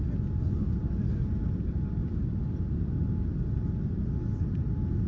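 Cabin noise of a Boeing 787-9 on final approach with flaps extended: a steady, loud low rumble of engines and airflow, with a faint steady tone above it.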